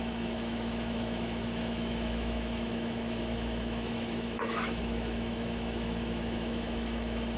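A wooden spatula stirring and scooping fried noodles in a hot non-stick pan, with a faint sizzle and a steady low hum. There is one sharp tap a little past halfway.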